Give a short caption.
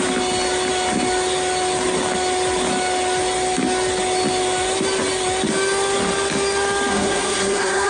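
Electric hand mixer running steadily as it beats egg whites and sugar.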